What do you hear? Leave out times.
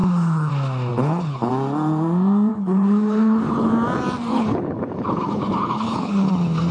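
Rally cars driven flat out on a tarmac stage: engines revving hard, the pitch climbing with each gear and dropping sharply on lifts and downshifts, in several passages that change abruptly.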